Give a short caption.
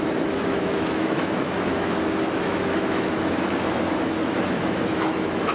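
Liebherr 954 long-front demolition excavator at work. Its six-cylinder diesel and hydraulics run steadily, with a low whine that comes and goes, over a constant clatter of concrete being crushed and rubble falling, broken by a few sharper knocks.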